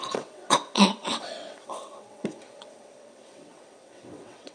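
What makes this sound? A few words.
human voice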